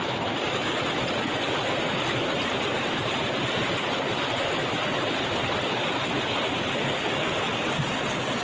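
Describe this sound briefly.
Fast stream water rushing over rocks: a steady, loud, unbroken rush.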